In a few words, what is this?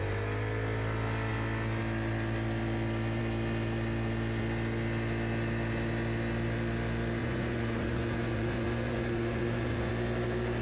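UTV engine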